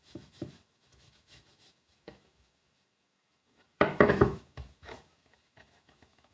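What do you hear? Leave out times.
Wooden rolling pin working dough on a wooden board with faint knocks and rubbing.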